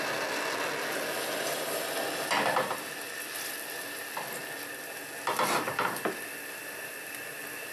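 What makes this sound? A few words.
frying food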